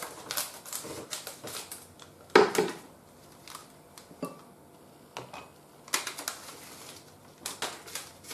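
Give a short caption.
Light, scattered clicks, taps and rustles of tableware being handled while rice is dished up with a plastic rice paddle.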